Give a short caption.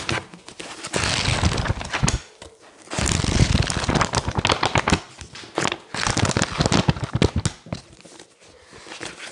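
Pages of a thick softcover book riffled and flipped hard by hand: bursts of fast paper fluttering and sharp snaps, separated by short pauses.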